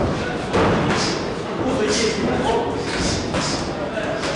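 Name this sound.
boxing bell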